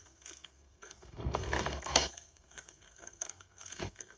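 Clear plastic packaging crinkling and rustling in the hands as a sealed parts pouch is pulled open, in uneven bursts with small clicks, the loudest rustle about two seconds in.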